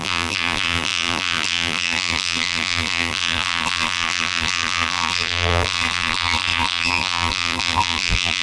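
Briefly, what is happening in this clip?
Female veiled chameleon chewing cucumber.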